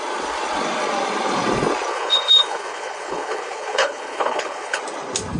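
Motor scooter riding up and coming to a stop: its engine grows louder to a peak about one and a half seconds in, then falls away as it slows. There is a brief high squeak in the middle, and a few sharp clicks and knocks near the end as it is parked.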